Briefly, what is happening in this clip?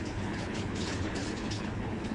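Steady running noise inside a Guangzhou Metro Line 6 linear-induction-motor train car: an even low rumble with a hum.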